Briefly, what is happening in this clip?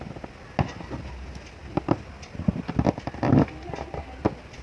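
Aari hook needle punching in and out of fabric stretched taut on an embroidery frame while filling a leaf with silk thread in load stitch: irregular sharp ticks, with short scratchy clusters a few times as the thread is drawn through.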